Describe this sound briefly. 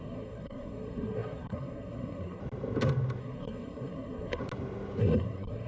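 A steady low machine hum, with a few short thumps and knocks.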